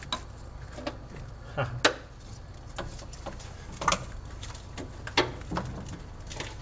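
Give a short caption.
Scattered knocks and clinks of metal as an intake manifold is lowered onto a V8 engine's valley over guide pins.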